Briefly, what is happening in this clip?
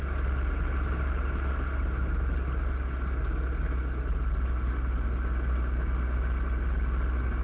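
Wind rushing and buffeting over a motorcycle-mounted camera's microphone at highway speed, with the motorcycle's engine running steadily underneath and a loose shirt flapping in the wind.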